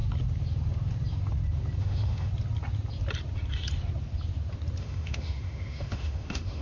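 Eating sounds: close chewing with scattered small clicks and ticks of chopped fruit being picked from a plastic plate, over a low steady rumble.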